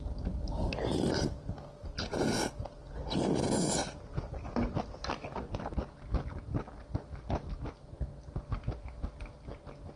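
Close-miked chewing of crispy fried pork (tangsuyuk): three loud short noisy bursts in the first half, then a steady run of small wet mouth clicks.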